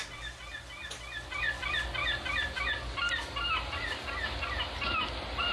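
Many birds calling in short, quick, overlapping chirps over a steady low rumble, with a sharp click just after the start.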